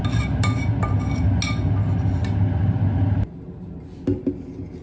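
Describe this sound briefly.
Metal spoon clinking and scraping against a stainless steel frying pan as caper sauce is spooned out, in clusters of light clicks over a steady low hum.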